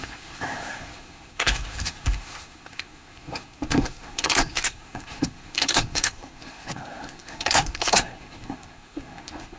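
Hand staple gun firing staples through birch bark into the ceiling: a series of sharp clacks, mostly in pairs, every second or two.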